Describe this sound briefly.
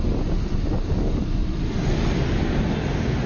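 Steady rumble of a moving angkot minibus heard from inside its cabin.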